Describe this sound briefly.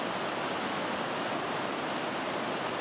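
Fast creek rushing over rocks and small cascades.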